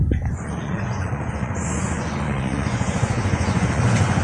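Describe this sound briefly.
Two small motorcycles running as they ride up, the engine noise growing gradually louder.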